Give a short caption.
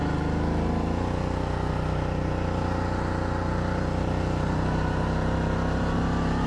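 ATV engine running under way, steady and close.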